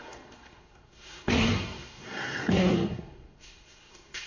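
Two loud slams about a second apart, each trailing off over most of a second.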